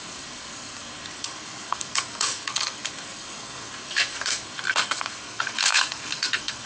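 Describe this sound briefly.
Irregular sharp plastic clicks and clatters from handling a Sony WM-EX66 Walkman cassette player, its casing and parts being opened, moved and snapped.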